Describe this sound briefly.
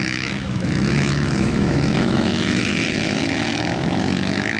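Engines of modified racing quad ATVs revving hard, their pitch climbing and dropping over and over as the riders accelerate and back off through the turns.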